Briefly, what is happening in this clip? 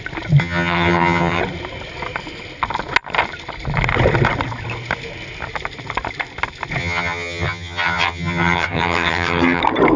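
Underwater scuba breathing through a regulator.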